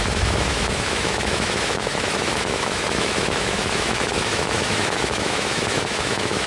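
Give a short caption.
Heavy rain falling steadily on a bamboo shelter, a dense even hiss of countless drops.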